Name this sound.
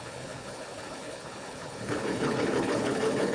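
milling machine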